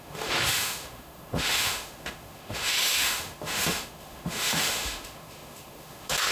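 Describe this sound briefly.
Household handling noises.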